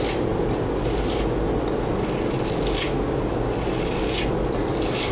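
Metal palette knife scraping modeling paste across a plastic stencil: short, irregular scrapes and rubs, a few to the second at most.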